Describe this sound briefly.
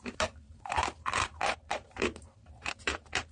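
Dry block of eating chalk being bitten and chewed.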